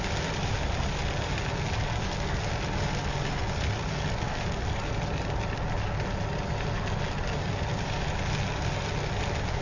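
Steady, even hiss of a flat pan on a gas burner as thin jala appam batter cooks on it, with no distinct knocks or clicks.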